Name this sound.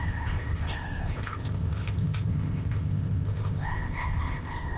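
rooster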